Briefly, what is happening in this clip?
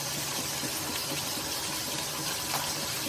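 Chicken pieces and tomato slices simmering in their juices in an aluminium pot, a steady watery sizzle, with a few light clicks of a slotted spoon against the pot.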